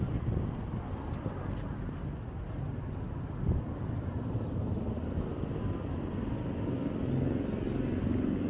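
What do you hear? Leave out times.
Street traffic: vehicle engines running continuously.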